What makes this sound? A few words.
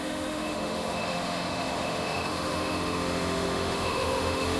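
motor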